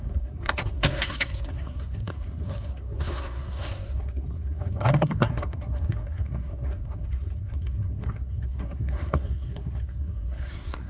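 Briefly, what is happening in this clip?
Water splashing and handling knocks in a wooden boat as a large river prawn is drawn up on a fishing line, over a steady low rumble. There are several short splashes and knocks.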